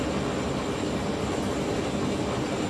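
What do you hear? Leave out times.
High-voltage arcs from two stacked microwave oven transformers crawling across an LG plasma display panel. They make a steady crackling hiss over a low transformer hum.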